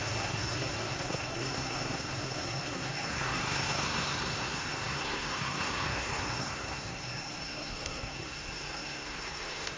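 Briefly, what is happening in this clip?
A motor engine running nearby.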